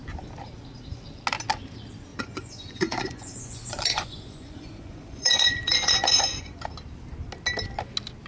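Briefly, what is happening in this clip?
Metal ladle and skimmer clinking against a large steel cooking pot of thick grated-carrot mixture, along with glass jars clinking, in scattered sharp clinks.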